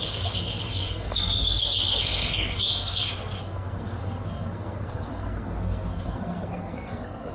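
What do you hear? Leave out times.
Wild birds singing and calling in short repeated phrases over a steady low background hum.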